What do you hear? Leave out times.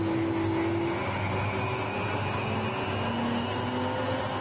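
A few light knocks and clicks.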